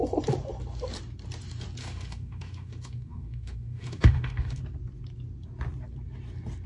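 Handling noise as a sneaker is lifted out of its cardboard shoebox and tissue paper: scattered light clicks and rustles, with one sharp knock about three and a half seconds in.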